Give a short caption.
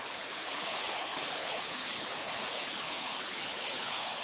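Tile and grout cleaning wand spraying water onto floor tile under vacuum extraction: a loud, steady rushing hiss. The hiss thins briefly several times as the wand's spray eases off and comes back.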